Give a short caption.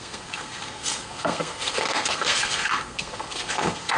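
Pages of a hardcover picture book being turned and handled.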